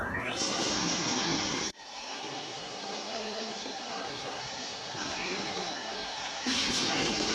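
Steady electrical hum with a noisy hiss beneath it. Both cut down suddenly about one and a half seconds in and grow louder again near the end.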